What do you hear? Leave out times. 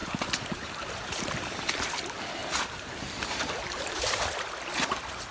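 Flood-swollen stream rushing steadily, with irregular crunching footsteps in snow.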